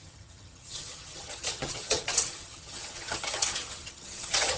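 Vinyl LP records being handled: record jackets slid in and out of the plastic sleeves of a binder album, with rustling of the sleeves and light clicks and taps.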